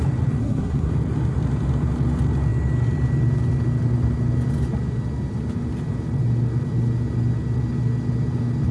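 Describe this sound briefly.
Cabin noise of an ATR 72-600 turboprop at takeoff power: its Pratt & Whitney PW127M engines and six-blade propellers make a loud, steady low drone through the takeoff roll, liftoff and climb-out.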